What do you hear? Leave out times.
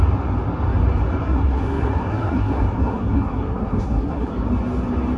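Tram running on its rails, heard from inside the passenger car: a steady low rumble with a faint hum.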